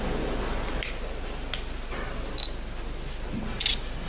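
A quiet, echoing room with four short, sharp clicks spaced about a second apart, over a faint steady high-pitched whine.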